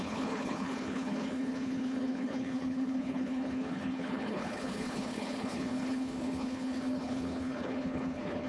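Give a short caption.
ETR 500 high-speed electric trainset running past on the rails, with a steady low hum over the rumble of the train.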